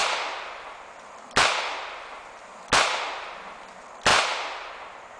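Charter Arms Pit Bull double-action revolver in .40 S&W firing 180-grain hollow-point rounds: four shots at an even pace, about one and a half seconds apart, each followed by a long fading echo.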